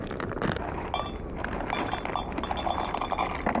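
Plastic snack bag of salted peanuts being handled and opened, crinkling with many small irregular clicks and crackles.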